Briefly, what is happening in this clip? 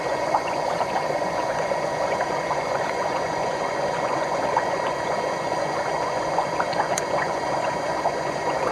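Equate electric bubble foot spa running: a steady motor hum under water bubbling and churning around the feet, with many small pops and ticks of bursting bubbles.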